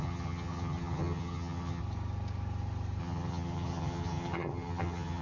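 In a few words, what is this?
engine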